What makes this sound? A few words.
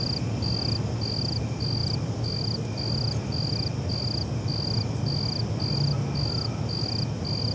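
cricket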